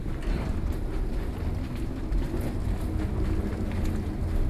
Hotel Kingdom, Kaoshiung City - In Hotel
In Hotel, In the hotel lobby
Binaural recordings
Yancheng District, Kaohsiung City, Taiwan, 13 May, ~20:00